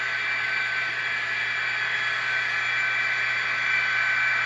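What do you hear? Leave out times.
ESU sound decoders in N scale diesel locomotives playing simulated diesel engine sound through their tiny speakers.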